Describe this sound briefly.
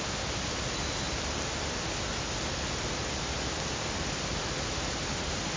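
Steady hiss with a low rumble underneath, even and unbroken, with no breathing rhythm to pick out.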